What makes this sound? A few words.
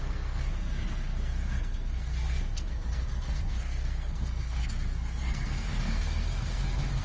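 truck engine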